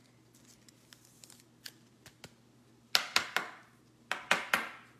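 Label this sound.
card handling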